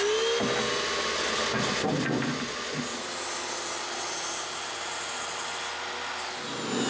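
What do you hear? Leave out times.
Ryobi 18V brushless cordless track saw cutting plywood in three passes, its motor winding down in a falling whine after each cut.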